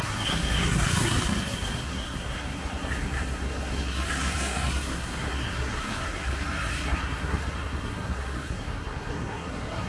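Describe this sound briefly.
City street traffic heard from a moving vehicle.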